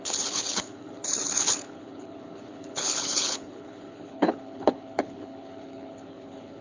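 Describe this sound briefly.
A power tool runs steadily while a steel pipe is worked, with repeated short bursts of harsh cutting noise and a few sharp metal clinks.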